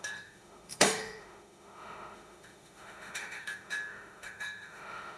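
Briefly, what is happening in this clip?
Small metal hand tools clicking and clinking as threads are cut by hand into a drilled stud hole in an aluminum cylinder head.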